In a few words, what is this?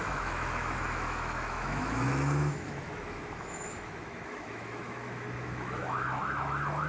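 fire truck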